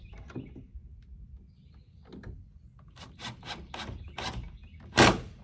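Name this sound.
rooster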